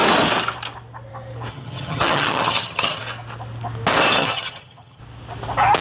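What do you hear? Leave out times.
Sledgehammer blows smashing a CRT television.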